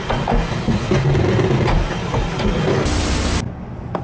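Xiaomi Mi robot vacuum-mop 1C running, its motor and brushes making a steady mechanical noise with irregular clicks and rattles. About three seconds in there is a loud hiss that stops suddenly half a second later.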